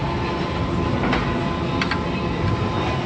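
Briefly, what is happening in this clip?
Busy buffet restaurant ambience: a steady low rumble with a few short clinks of metal serving tongs against trays and plates.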